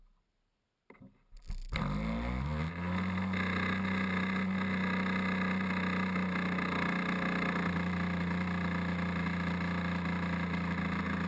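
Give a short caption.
Model airplane glow engine on a 40-size trainer.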